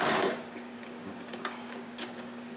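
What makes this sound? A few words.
air tool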